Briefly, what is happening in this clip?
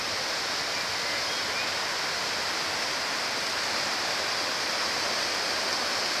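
Steady rush of river water flowing over rocks.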